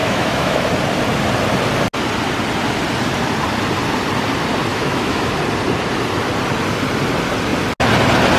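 Steady rush of a woodland stream tumbling over small rocky cascades. It breaks off for an instant about one and a half seconds in and again about seven and a half seconds in, and is louder after the second break.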